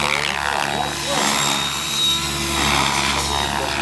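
Mikado Logo 600 radio-controlled helicopter flying aerobatics: a steady low rotor hum with a thin high whine, swelling and fading several times as it manoeuvres.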